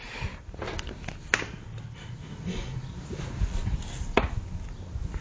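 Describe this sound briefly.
A person gulping water from a thin plastic bottle.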